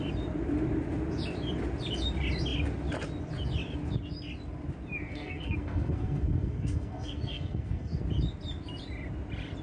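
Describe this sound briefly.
A wild starling sings in a rapid run of short chirps, squeaks and squawks, call after call.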